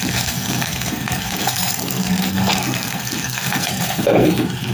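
Oil faintly sizzling and crackling in a small aluminium frying pan as a round of bread dough cooks in it. There is one louder knock of handling about four seconds in.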